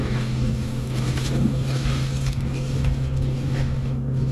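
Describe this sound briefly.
Steady electric hum of a bass boat's bow-mounted trolling motor.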